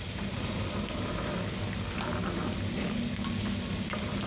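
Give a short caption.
Soft, steady sizzling of food cooking on a stove, with a few light, sharp clicks scattered through it.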